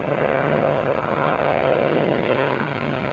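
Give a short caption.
Embraer ERJ 170's twin GE CF34-8E turbofan engines at climb-out thrust just after takeoff, the noise building as the jet passes overhead.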